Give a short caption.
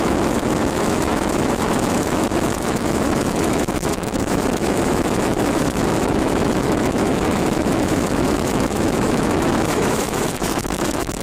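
Bobby-Car ride-on toy's wheels rolling fast down an asphalt road: loud, steady road noise, with wind on the microphone.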